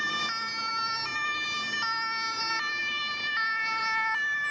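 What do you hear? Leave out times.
German fire-service two-tone siren (Martinhorn) on an emergency van, alternating steadily between a high and a low tone.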